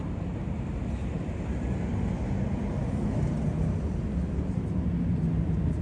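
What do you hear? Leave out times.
Road traffic on a city street.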